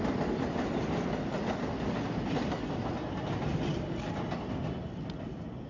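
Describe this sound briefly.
R160B subway train with Siemens traction motors pulling out of an elevated station: the motors' electric whine holds a steady pitch.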